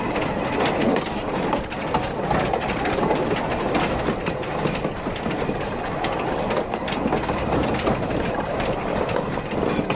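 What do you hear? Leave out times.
Steam locomotive setting off while shunting, heard from low beside the rails.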